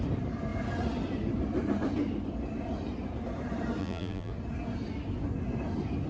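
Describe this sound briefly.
BNSF double-stack intermodal freight train's loaded well cars passing close at speed: a steady, loud rumble and clatter of steel wheels on the rails.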